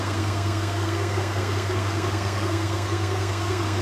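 Sovol SV07 3D printer's gantry-mounted part cooling fan running, a steady whir with a low hum over a hiss. It is extremely loud, close to 77 decibels.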